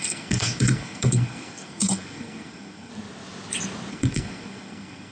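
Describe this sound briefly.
Computer keyboard keys and a mouse button clicking in short clusters of sharp clicks, as numbers are typed into a field and a button is clicked.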